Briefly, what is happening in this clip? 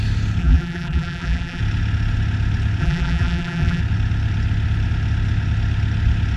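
Engine idling steadily.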